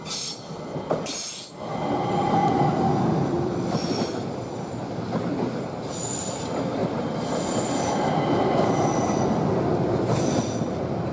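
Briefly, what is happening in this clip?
ÖBB Talent (class 4024) electric multiple unit rolling slowly past on curved station tracks, its wheels squealing in high, shifting tones with short sharp screeches over the rumble of the bogies.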